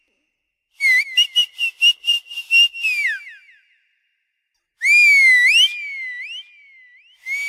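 High-pitched whistling in short phrases. First comes a quick run of about eight chirping whistles that fall away at the end. After a pause there is a loud swooping whistle with a softer wavering slide after it, and then a long steady note that flicks upward at its end.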